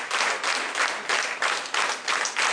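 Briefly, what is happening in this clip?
Concert audience applauding in a steady rhythm.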